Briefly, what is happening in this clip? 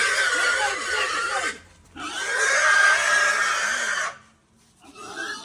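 Domestic pig squealing loudly.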